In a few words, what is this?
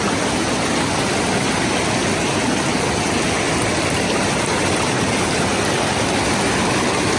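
stream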